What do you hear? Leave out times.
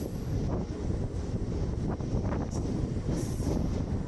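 Mumbai suburban electric local train running at speed, heard from its open doorway: a steady, loud rumble of wheels on the rails with rushing air, and occasional light clicks.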